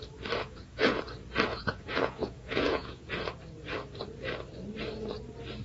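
A person chewing crunchy oven-baked starch chunks, a crisp crunch at each bite, about three a second, growing fainter toward the end.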